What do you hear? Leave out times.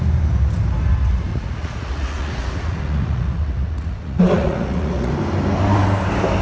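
Maserati Ghibli saloon's engine rumbling at low speed as it drives slowly past.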